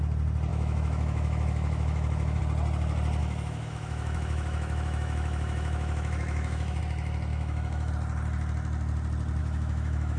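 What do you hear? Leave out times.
Inboard diesel engine of an abra (a wooden water taxi) running steadily under way, a constant low drone.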